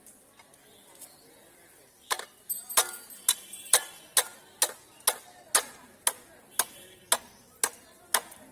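A wooden stick beating a large catla fish head down onto a fixed curved floor blade (bonti) to chop through it: sharp knocks about two a second, starting about two and a half seconds in, a few with a brief ring.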